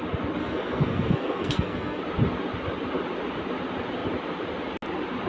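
Steady background hiss with soft, irregular knocks and a sharp click about one and a half seconds in, from large tailoring scissors cutting through cotton lawn cloth on a carpeted floor. The sound drops out for an instant near the end.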